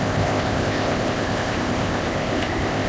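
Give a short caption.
Glacier-fed mountain river rushing over boulders in whitewater rapids: a loud, steady wash of water.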